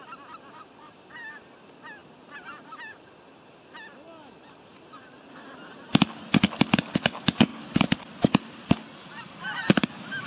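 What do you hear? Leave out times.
A flock of geese honking.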